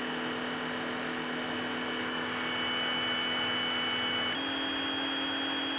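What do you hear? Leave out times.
Electric motor of a hydraulic torque-wrench pump running with a steady whine, its pitch dipping and stepping as it builds pressure to drive a low-profile hydraulic torque wrench.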